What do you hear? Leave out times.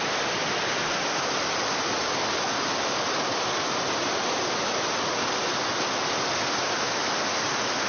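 Small river cascade rushing over a stepped weir: a loud, steady rush of falling water.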